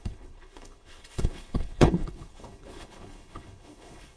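A few separate knocks and thuds of someone moving over the floor of a mine tunnel and handling debris, the loudest about two seconds in.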